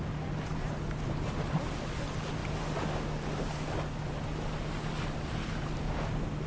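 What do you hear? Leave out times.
Strong wind buffeting the microphone over waves, with a low steady hum from a passing ship.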